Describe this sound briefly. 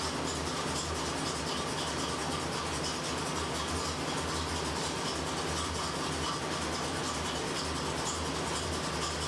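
A 1985 Corvette's 5.7-litre V8 idling steadily while its air conditioning is being recharged with R-12.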